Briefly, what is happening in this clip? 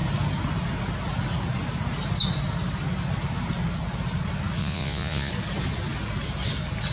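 Short, high-pitched animal chirps, about seven of them spaced out, each a quick falling squeak, over a steady low hum.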